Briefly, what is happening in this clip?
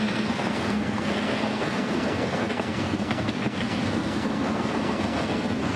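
Double-stack container train's loaded well cars rolling past close by: steady noise of steel wheels on the rails, with a steady low hum under it.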